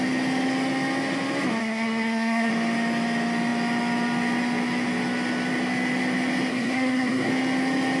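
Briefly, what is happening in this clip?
Ferrari 458 Italia's flat-plane-crank V8 at full throttle, revving hard toward its roughly 9,000 rpm redline. The rising engine note is broken by five quick upshifts, each dropping the pitch before it climbs again, with the gears lasting longer each time.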